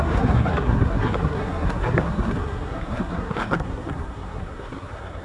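Wind rushing over the microphone of a small single-cylinder motorcycle riding a rough dirt track, the engine running under it, with a few knocks from the bumpy ground. The rumble eases off from about halfway through as the bike slows.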